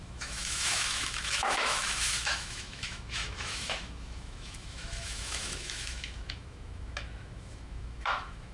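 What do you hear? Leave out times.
Rustling, crumpling and knocking of clothes and belongings being rummaged through and moved about by hand, in irregular bursts with a few sharp thuds.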